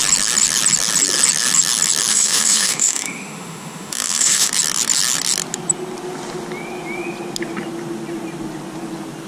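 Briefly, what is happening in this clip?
Fly reel's click-pawl drag ratcheting in several long bursts of rapid clicking as line runs on or off the spool while a hooked fish is played.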